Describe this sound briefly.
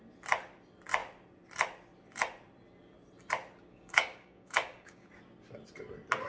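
Chef's knife chopping celery on a plastic cutting board: about a dozen sharp taps at an uneven pace with two short pauses.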